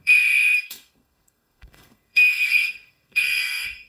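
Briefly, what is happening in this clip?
Gentex Commander 3 fire alarm horn on its mechanical horn tone, sounding in the temporal-3 evacuation pattern.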